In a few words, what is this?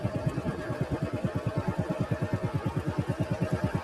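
vehicle engine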